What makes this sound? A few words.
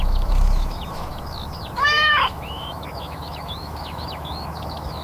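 cat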